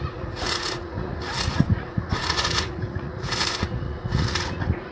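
Stick (arc) welding on mild-steel square tubing: the arc crackles and sizzles in repeated bursts, about one every second or less, over a steady hum.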